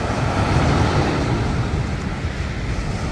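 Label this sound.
ocean surf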